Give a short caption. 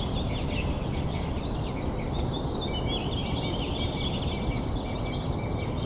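Several songbirds singing continuously, with high trills and repeated notes over a steady low background noise.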